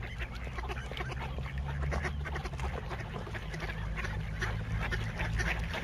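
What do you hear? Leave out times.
A large flock of mallards quacking, a dense, continuous chorus of many overlapping calls.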